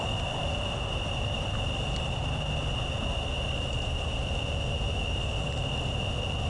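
Steady, high-pitched drone of an insect chorus, with a couple of faint ticks.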